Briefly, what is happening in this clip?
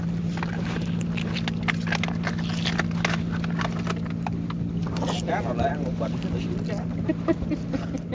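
A gill net being hauled by hand into a boat: water dripping and splashing off the mesh, with many small knocks and clatters as the net comes in against the hull.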